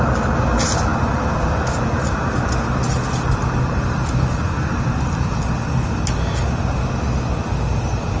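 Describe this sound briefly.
Steady low background rumble and hiss with a thin, steady high tone, and a few faint light clicks of metal engine parts being handled.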